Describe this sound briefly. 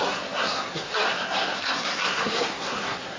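A beagle and an American cocker spaniel play-wrestling.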